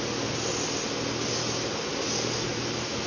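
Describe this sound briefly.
Aerosol can of red dye penetrant hissing in many short spray bursts over engine valve seats. This is the penetrant being applied in a dye-penetrant crack check.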